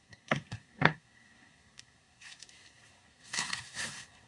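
Taper candles set down on a cloth-covered table: two quick knocks about half a second apart. From about two seconds in comes a stretch of soft rustling and crinkling as packaging is handled.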